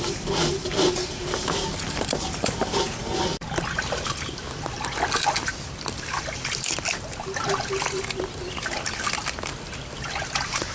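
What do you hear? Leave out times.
Irregular clicks and knocks of thin sticks being fed into a clay charcoal stove, with the small wood fire just lit inside crackling.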